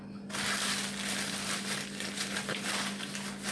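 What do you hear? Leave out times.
A paper towel crumpled and rubbed while wiping hands and mouth.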